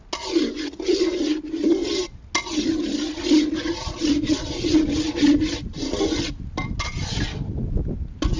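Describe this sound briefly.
Steel spatula scraping and stirring sea urchin meat and onion masala around a black iron kadai: repeated rough scraping strokes with brief pauses between them.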